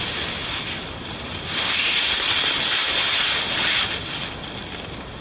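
Hammock fabric and bug net rustling as a person shifts position inside the hammock, louder from about one and a half seconds in and dying away about four seconds in.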